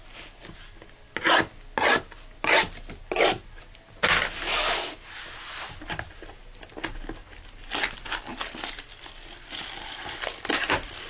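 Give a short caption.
Plastic shrink wrap being torn and peeled off a sealed trading-card box, crinkling and rubbing against the cardboard in irregular short strokes.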